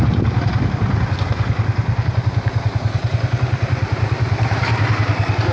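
A motorcycle engine running slowly with an even, pulsing low beat, settling to an idle from about a second in as the bike comes to a halt.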